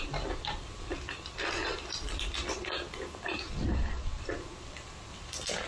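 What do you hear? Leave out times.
Shell of a cooked shrimp crackling and snapping as it is peeled by hand, in short bursts of crisp clicks and rustles.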